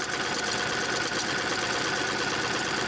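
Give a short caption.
Vintage Singer 128K sewing machine stitching at a fast, even rate, its needle and mechanism making a dense run of clicks.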